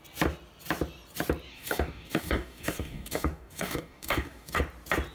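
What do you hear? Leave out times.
Chef's knife dicing cucumber on a plastic cutting board.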